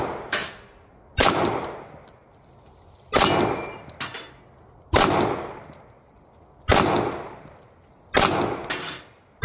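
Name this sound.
pistol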